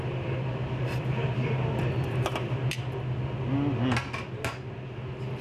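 Metal kitchen tongs clicking and knocking against a metal tray several times, the knocks bunched toward the second half, over a steady low hum.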